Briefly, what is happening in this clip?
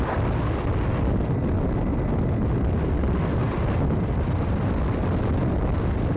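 Wind rushing and buffeting over the camera microphone on a moving Arora 50cc motorbike, with the small engine's steady low hum underneath. The buffeting eases briefly a few times.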